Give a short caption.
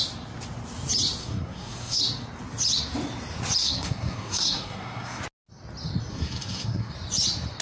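Broom sweeping fine storm sand across a tiled floor.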